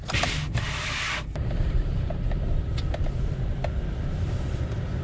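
Steady low rumble of a GMC truck's engine running, heard from inside the cab. Near the start there is about a second of rustling hiss.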